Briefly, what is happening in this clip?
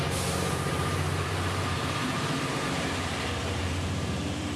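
A heavy engine running with a steady low drone.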